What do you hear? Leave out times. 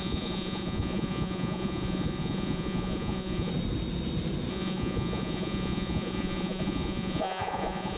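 Two trains running side by side, a steady loud rumble of locomotives and wheels on rail.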